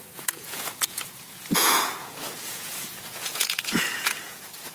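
.177 break-barrel air rifle firing a single shot about two seconds in, a sharp report with a brief thump. Near the four-second mark come small metallic clicks of fingers picking in a metal pellet tin.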